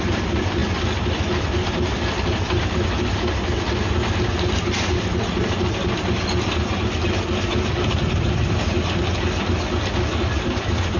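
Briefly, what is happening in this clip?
An old lathe driven by flat belts and pulleys from overhead line shafting, running with a steady fast clatter.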